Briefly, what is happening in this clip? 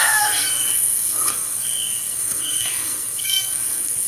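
A rooster crowing.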